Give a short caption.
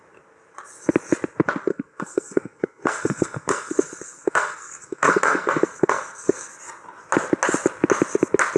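Chalk writing on a blackboard: quick taps and scratches of the chalk as letters are written.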